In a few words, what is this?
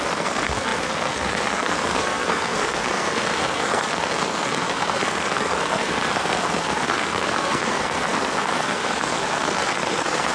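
rain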